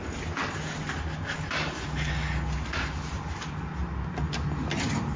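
Footsteps in a broken sandal, a sharp click or slap about once every second or so, over a steady low hum.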